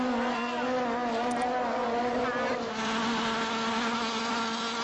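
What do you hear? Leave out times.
Racing longtail boat engine running flat out at speed, one steady high drone whose pitch sags slightly.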